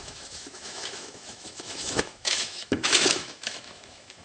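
Rustling of a crinkly boot bag and wrapping as a leather boot is pulled out, with a few sharp knocks as the leather-soled boots are set down on a marble tabletop, the loudest near the end.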